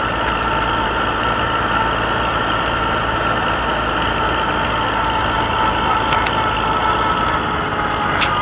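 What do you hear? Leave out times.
Vintage farm tractor engine running steadily under way, heard from on board.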